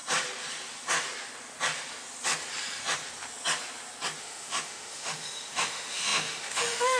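Narrow-gauge NA-class 2-6-2T steam tank locomotive 7A getting under way, its exhaust chuffing in sharp beats over a steady hiss of steam. The beats quicken as it gathers speed, from a little over one a second at first to two or three a second by the end.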